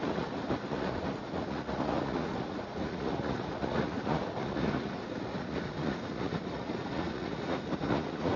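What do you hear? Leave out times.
Motorcycle riding at speed on a highway: a steady rush of wind and road noise on the action camera's microphone, rising and falling as the wind buffets it.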